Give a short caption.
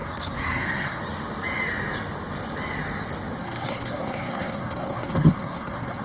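Animal chirping.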